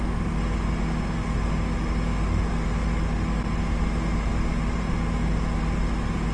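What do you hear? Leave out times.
A steady low hum or drone made of several fixed tones, its loudness flickering slightly but unchanging overall.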